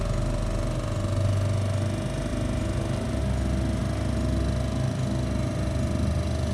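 Small outboard motor running steadily at constant throttle, a buzzy drone at one even pitch.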